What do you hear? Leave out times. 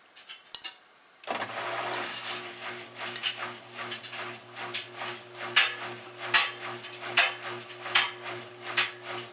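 Miele Touchtronic W3033 front-loading washer going into a spin. After a few clicks.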